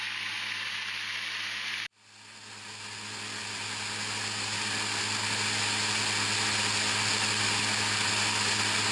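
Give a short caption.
A 3D-printed supercharger and its planetary gearbox, belt-driven at high speed with worn bearings, running with a loud, steady whine and hum.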